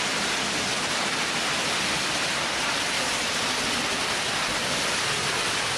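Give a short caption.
Mountain waterfall: a steady, unbroken rush of falling water, strongest in the high range.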